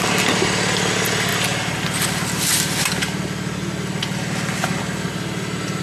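A car engine idling steadily, with a few light clicks and knocks from handling the car.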